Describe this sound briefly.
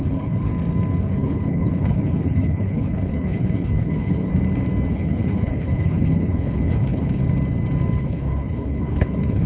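Cabin noise of an Airbus A320neo at takeoff power, accelerating down the runway and lifting off: a steady, loud low rumble with a thin steady whine over it.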